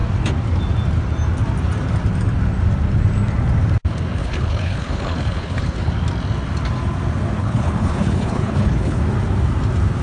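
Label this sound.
traffic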